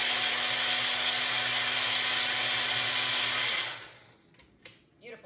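Small personal blender blending yogurt, chopped apple and cinnamon: a steady motor whir that stops about three and a half seconds in and quickly winds down.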